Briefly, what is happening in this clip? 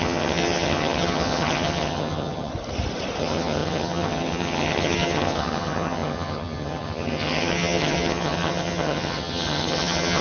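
Small sea waves breaking and washing up the sand at the water's edge.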